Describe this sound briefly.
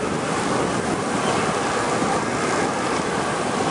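Mount Takao funicular cable car running downhill, a steady rumbling rush of its wheels on the rails heard from inside the cabin.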